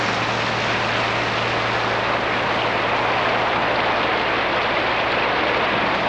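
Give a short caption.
Steady heavy rain pouring down, an even hiss throughout.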